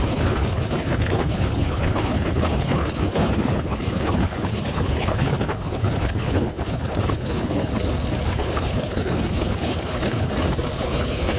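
Wind rushing over the camera microphone on a moving Yamaha MT-09 motorcycle, with its inline-three engine running steadily underneath. A faint whine creeps in during the last third, rising slightly in pitch.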